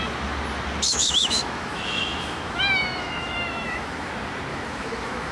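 Tabby stray cat meowing: one meow trailing off at the start and another about two and a half seconds in, with a short high call between them. A brief burst of rustling noise, the loudest sound, comes about half a second in.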